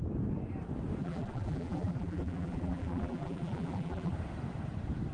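Sea surf washing onto a sandy beach, with wind buffeting the microphone in a steady low rumble.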